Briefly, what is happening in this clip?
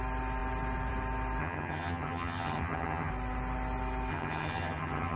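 Iveco truck's diesel engine running steadily to drive the hydraulic pump of its loader crane while the crane's grab is moved.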